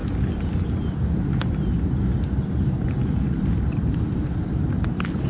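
A steady high-pitched insect drone, cricket-like, over a constant low rumble, with a couple of faint clicks.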